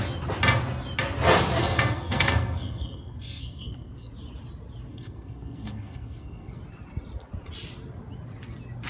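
Several short rustling, scraping noises in the first couple of seconds, then quieter, with a few faint bird chirps and light ticks over a low steady hum.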